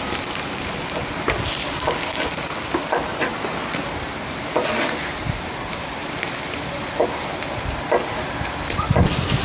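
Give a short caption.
Skewered whole quail sizzling over glowing wood charcoal, with a steady hiss and scattered sharp pops and crackles.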